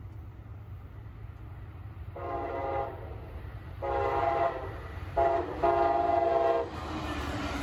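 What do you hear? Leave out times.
Brightline passenger train sounding its horn in the grade-crossing pattern: two long blasts, a short one and a final long one.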